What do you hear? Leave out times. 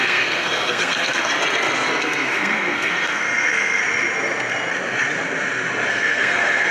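Model Belgian suburban trams running on an exhibition layout, their onboard sound modules playing realistic tram running sounds, over a steady background of visitors' voices.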